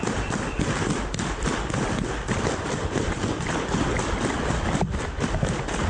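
Wind rumbling on the microphone of a camera carried by a person walking, with footsteps and knocks repeating a few times a second.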